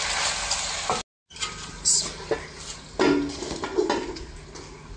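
Beef karahi sizzling in a steel pot while a spoon stirs and scrapes against the metal. After a short break, a few sharp clinks as the lidded steel pot and its lid are handled and set down.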